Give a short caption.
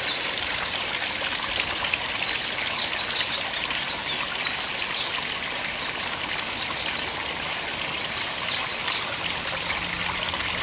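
Small rock waterfalls of a garden koi pond spilling and trickling into the water, a steady splashing hiss.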